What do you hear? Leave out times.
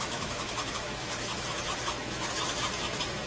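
A paper napkin rubbed over graphite on drawing paper, blending the pencil shading into a soft cloud: quick, irregular scratchy rubbing strokes.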